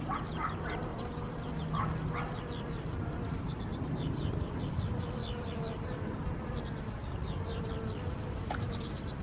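Bees buzzing steadily, a low continuous hum, with a fast high ticking trill repeating over it several times.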